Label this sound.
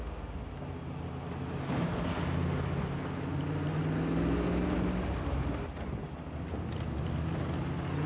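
car engine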